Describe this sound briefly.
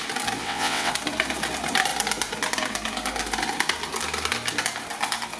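Twin-shaft shredder's steel cutting teeth chewing up a cardboard Monopoly board.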